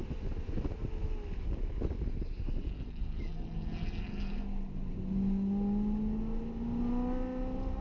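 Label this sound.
car engine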